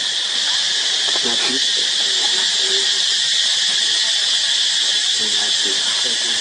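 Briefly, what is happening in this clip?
Steady chorus of insects, a continuous high, even drone.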